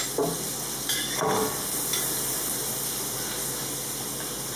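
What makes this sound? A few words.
frying butter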